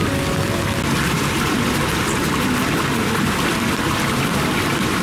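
Steady rain falling, an even hiss with scattered drops ticking and water trickling.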